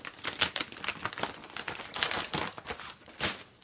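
Plastic costume packaging crinkling and crackling as it is pulled open by hand, a rapid, irregular run of sharp crackles.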